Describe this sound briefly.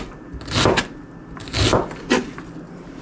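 Chef's knife chopping diced onion on a plastic cutting board.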